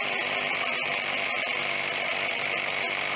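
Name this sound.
air compressor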